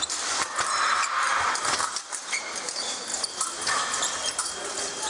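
Fencers' feet stamping and shuffling on the piste, with sharp clicks and knocks over the steady noise of a large sports hall.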